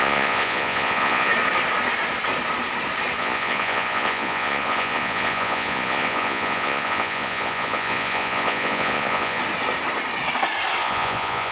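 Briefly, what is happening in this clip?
Express train passing at speed behind an electric locomotive.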